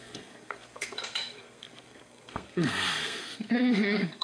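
Forks and knives clinking lightly on plates a few times. Then, about two-thirds of the way in, a breathy exhale and a short pitched hum of enjoyment, the loudest sound, made while tasting the food.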